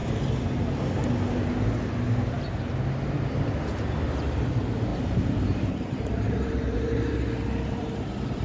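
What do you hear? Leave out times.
Street traffic: vehicle engines running and passing as a steady low rumble, with no single event standing out.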